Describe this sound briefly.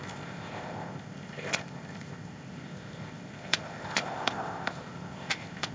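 Chef's knife chopping spring onions on a thick wooden chopping board: a few separate knocks.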